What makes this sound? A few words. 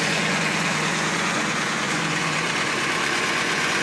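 backhoe engine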